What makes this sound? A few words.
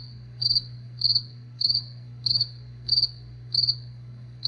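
cricket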